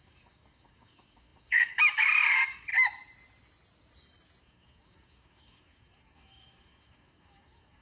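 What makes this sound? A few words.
rooster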